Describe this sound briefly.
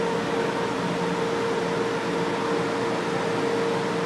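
São Paulo Metro fleet I subway train standing at the platform with its doors open, its onboard equipment giving a steady hum and fan-like whir with a few held tones.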